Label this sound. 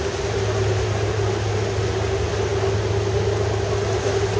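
boat engine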